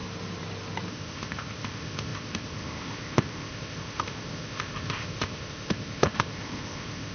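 About a dozen light, irregular computer mouse clicks over a faint, low, steady hum, the loudest click about five and a half seconds in.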